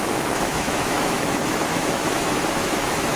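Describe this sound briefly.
Steady heavy rain falling on grass and stone.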